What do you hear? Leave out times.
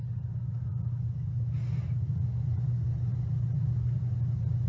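A steady low rumble.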